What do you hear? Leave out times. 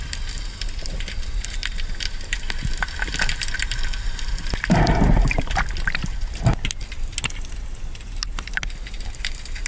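Water sloshing and gurgling against a camera as it moves underwater and along the surface, with a low rumble throughout and several louder swells of water rushing.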